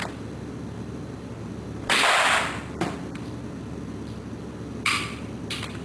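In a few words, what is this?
airsoft rifle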